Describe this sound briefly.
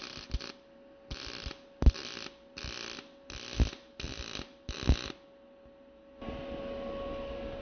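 Wire-feed (MIG) welder arc crackling as a small steel web is welded onto a brake pedal.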